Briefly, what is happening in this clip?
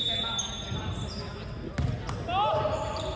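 Basketball bouncing and dribbling on a wooden gym floor, with players' voices calling out through the echo of a large sports hall.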